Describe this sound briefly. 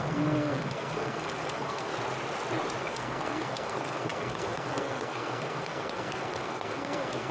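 Creek water flowing steadily, with sharp irregular taps of a stone pestle pounding in a coconut-shell bowl.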